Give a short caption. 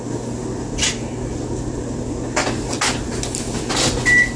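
Countertop microwave oven being loaded and set: a few clicks and knocks of the door and dish.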